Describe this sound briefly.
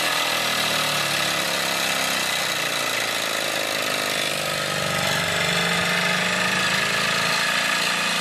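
Wilesco D24 model steam engine running fast, belt-driving a stepper-motor generator.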